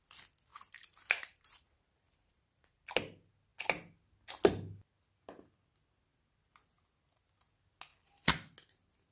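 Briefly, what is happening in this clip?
Slime and its thin plastic tub being handled: scattered clicks and crackles of the tub being squeezed and opened, and the sticky crackle of slime being pulled and pressed.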